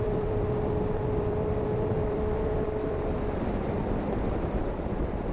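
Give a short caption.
Big-bike motorcycle engine pulling at highway speed, heard from the rider's seat over heavy wind rush on the microphone.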